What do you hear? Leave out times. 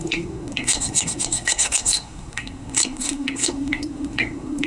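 Barber's scissors snipping hair.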